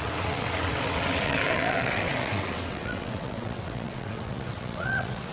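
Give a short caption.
Background traffic.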